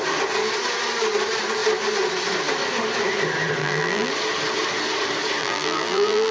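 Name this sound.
blender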